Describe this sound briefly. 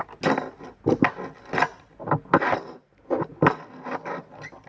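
Hard plastic McDonald's We Bare Bears Happy Meal toy figures clacking and knocking on a tabletop as they are handled and set down: many irregular sharp taps.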